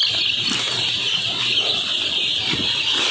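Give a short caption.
A large flock of three-day-old chicks peeping all together: a dense, continuous chorus of many short, high, falling peeps overlapping one another.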